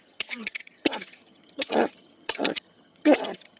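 Repeated hammer blows cracking and breaking small plastic cases against asphalt, about eight sharp hits, with short bursts of voice among them.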